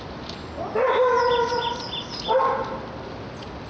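A drawn-out pitched cry lasting over a second, starting about a second in, followed by a shorter cry about a second later.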